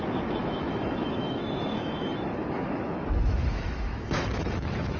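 Blast of the Beirut port ammonium-nitrate explosion reaching the phone: a sudden deep boom about three seconds in, then a sharp crack about a second later, over a steady rushing noise.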